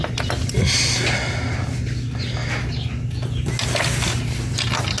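Scattered small clicks and knocks with light rustling, as the high-pressure fuel pump of a 3.5 EcoBoost V6 is wiggled loose from its mount by hand. A steady low hum runs underneath.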